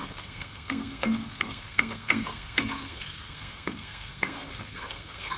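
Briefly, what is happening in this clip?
Sliced aromatics and ground chilli paste frying in oil in a wok with a steady sizzle, while a wooden spatula stirs them.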